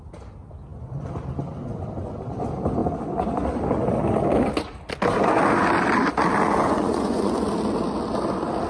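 Skateboard wheels rolling on a coarse aggregate path, growing louder as the board approaches and passes close by about halfway through, then fading away. A few sharp clacks as it goes by.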